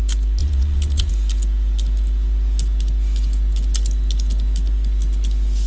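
Computer keyboard typing: irregularly spaced key clicks as a short phrase is typed, over a steady low hum.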